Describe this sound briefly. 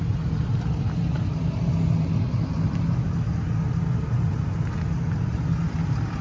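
Ford 6.7-litre Power Stroke V8 turbodiesel of a 2014 F-250 idling steadily with a low hum.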